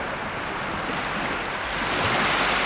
Leporano Marina Taranto, Italy - Calm sea, Winter.
Calm sea, winter.
Edirol R26
XY+Omni
Windscreen